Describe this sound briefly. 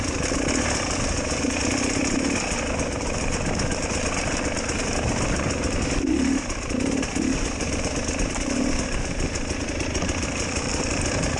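GasGas hard enduro motorcycle engine revving up and down in repeated short bursts as it is ridden, with a few sharp knocks.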